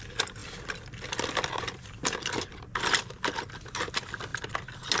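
Hands rummaging through a box of small loose toys and bits: rustling and crinkling, with many small clicks and knocks as items are picked up and shifted.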